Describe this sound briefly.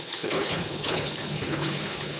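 Office multifunction photocopier starting a two-sided copy job.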